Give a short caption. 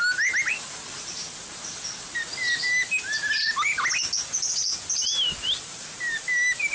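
White-rumped shama singing in a cage: a varied run of loud whistled phrases and chirps.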